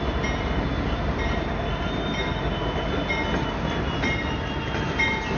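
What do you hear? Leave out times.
EMD diesel locomotive rolling slowly, its engine running with a steady low drone while its wheels squeal against the rails in thin high tones that slowly drift in pitch. There are a few sharp clicks.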